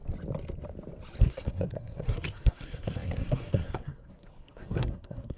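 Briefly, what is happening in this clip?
Angler reeling in on a baitcasting reel from a kayak: irregular knocks, bumps and water splashes from handling the rod and boat, over a rumbling noise.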